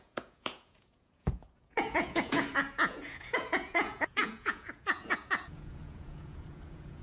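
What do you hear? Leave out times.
A few sharp clicks.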